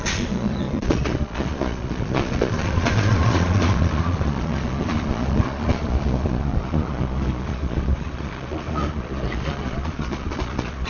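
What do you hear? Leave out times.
Sri Lanka Railways diesel train heard while riding in it: a steady low rumble, with the wheels clacking irregularly over rail joints and points as it runs through the yard.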